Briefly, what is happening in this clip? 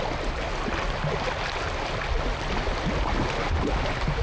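Shallow seawater lapping and gurgling among shoreline rocks.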